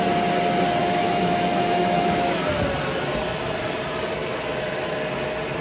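Bissell ICONpet robot vacuum starting a cleaning run: its suction motor runs with a steady whine over a hiss of airflow. About halfway through, the whine drops slightly in pitch and the sound gets a little quieter.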